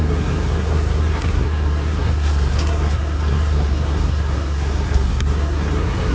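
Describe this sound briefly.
A vehicle engine running steadily as it drives, a loud constant low drone.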